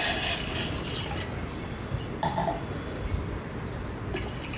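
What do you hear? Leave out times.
Kitchen handling sounds.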